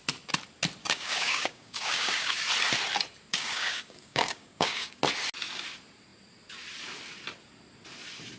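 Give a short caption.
Hand-tool work.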